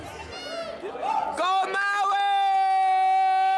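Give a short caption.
Crowd voices and shouts.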